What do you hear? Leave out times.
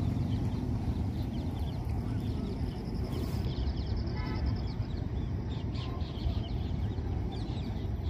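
Outdoor ambience of birds chirping over a steady low rumble, with a thin steady high tone behind the calls.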